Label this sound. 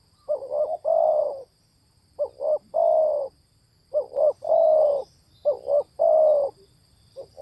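dove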